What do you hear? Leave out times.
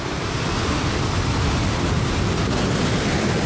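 Ocean surf.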